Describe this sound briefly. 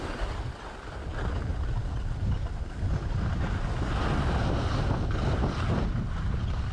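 Wind rushing over the microphone of a skier moving downhill, with the hiss and scrape of skis sliding over hard-packed, chopped-up snow.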